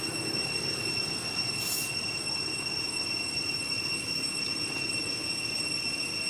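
A steady high-pitched whine with a rough low hum beneath it, and a brief hiss about one and a half seconds in.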